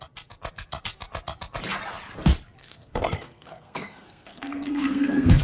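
Dishes and cutlery clinking and clattering: a quick run of sharp clicks, then several louder clatters, with a short steady low tone about four and a half seconds in.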